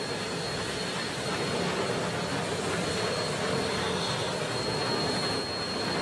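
Several geared steam locomotives working hard together: a loud, dense, steady rush of exhaust steam and running noise, with a thin high steady tone through most of it.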